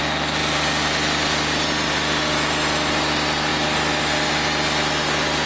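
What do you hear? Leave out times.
Wood-Mizer LT40 Wide band sawmill running steadily, its engine humming while the band blade travels through a white oak timber, with a constant hiss of the cut over the engine's drone.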